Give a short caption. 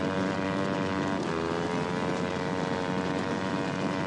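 Yamaha R3's parallel-twin engine at racing revs.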